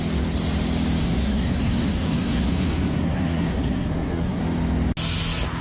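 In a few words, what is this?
cutting torch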